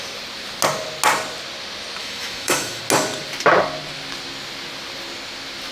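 Five sharp hammer blows on a steel drift, each with a brief metallic ring, knocking a bearing race out through the hub of a Panzer I's cast steel road wheel.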